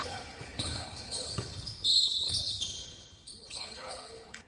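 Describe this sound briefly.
Basketball game in a gym: the ball bouncing on the hardwood court amid indistinct shouting from players, echoing in the hall, with a few short high squeals.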